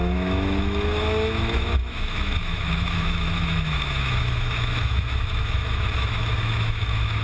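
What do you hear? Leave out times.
Mitsubishi Lancer Evolution's turbocharged four-cylinder engine pulling away and accelerating through the gears, its pitch climbing in several rising sweeps.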